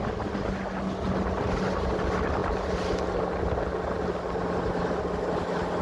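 Fishing boat's motor running at a steady cruising speed, a constant low hum, with wind buffeting the microphone and water rushing past the hull.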